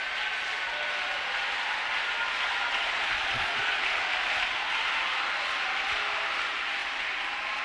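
A large congregation applauding steadily.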